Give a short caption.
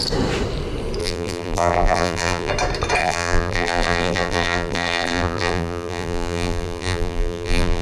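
Stainless still column parts being fitted together by hand.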